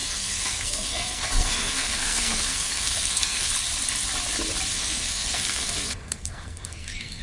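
Fish pieces frying in hot oil in a steel wok over a wood fire: a steady sizzle, with one sharp knock of the metal spatula about a second in. The sizzle cuts off abruptly near the end, leaving birds chirping.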